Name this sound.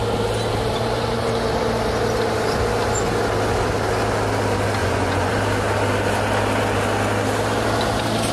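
diesel engine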